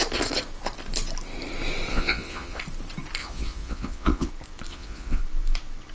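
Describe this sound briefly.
A person slurping and chewing saucy instant noodles, with a few long slurps and wet mouth sounds.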